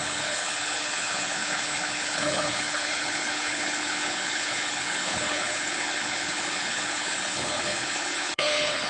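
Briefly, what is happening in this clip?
Three-spindle ATC CNC router cutting MDF panel.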